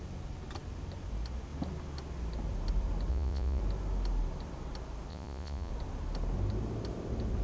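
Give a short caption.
Honda Civic heard from inside the cabin while driving: engine and road rumble rising and falling as the car speeds up and slows down, with scattered faint clicks.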